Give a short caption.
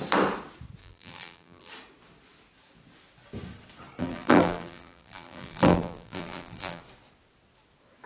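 Pine boards being handled on a wooden workbench: a string of knocks and scrapes of wood on wood.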